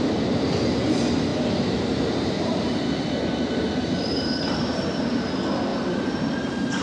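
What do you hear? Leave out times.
London Underground S stock trains at a subway platform: a steady rumble with a faint thin squeal.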